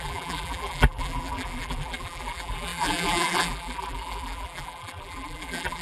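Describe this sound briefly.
Dirt bike engine revving up and down as it is ridden over rough ground. Its pitch rises and falls again and again, with frequent knocks and rattles from the bike over bumps.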